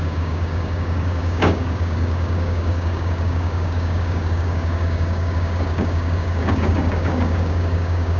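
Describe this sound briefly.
Heavy diesel engines of trucks and a crawler excavator idling steadily with a deep, even note.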